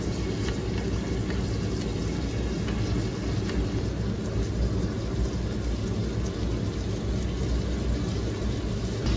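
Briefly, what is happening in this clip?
Food sizzling in a hot pan.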